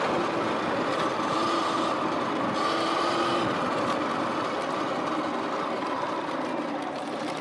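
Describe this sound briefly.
Sur-Ron Light Bee X electric dirt bike under way on a dirt track: the electric motor's whine glides up and down in pitch as the speed changes, over a steady rush of tyre and riding noise.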